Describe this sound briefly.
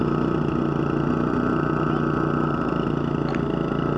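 Single-cylinder two-stroke Desert Aircraft DA-50 gasoline engine on an RC Yak 55M aerobatic plane, running at a steady low throttle.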